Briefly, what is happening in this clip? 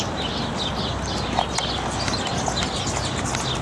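A horse's hooves trotting on sand arena footing, a steady rhythm of soft beats.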